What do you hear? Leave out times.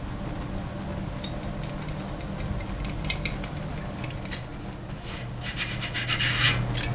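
Stainless steel mesh sieve being shaken to sift cake flour, a soft scratchy rustle of flour and rim that grows busier.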